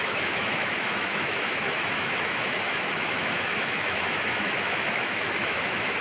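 Fast, shallow river water rushing and churning in whitewater over rocks, a steady even rush.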